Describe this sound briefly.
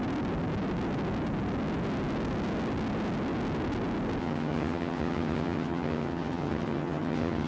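Trail motorcycle engine running steadily at cruising speed, mixed with the rush of riding wind over the bike-mounted camera's microphone.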